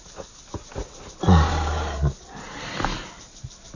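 A few soft pats of hands on soil, then a man's low, drawn-out groan lasting nearly a second, followed by a breathy exhale.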